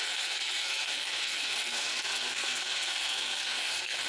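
Toasted semolina and oil sizzling steadily in a steel pot as water is poured in, the second addition of water while cooking semolina halwa. One light click about four seconds in.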